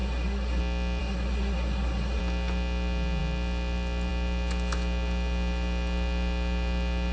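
Steady electrical mains hum with many evenly spaced overtones, unchanging throughout. A few faint computer keyboard key clicks sound over it.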